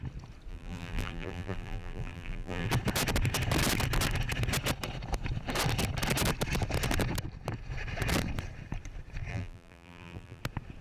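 Water splashing and sloshing as a hooked chain pickerel thrashes in the shallows and hands reach into the water to free it, with sharp slaps and a busy stretch in the middle, over a steady low rumble.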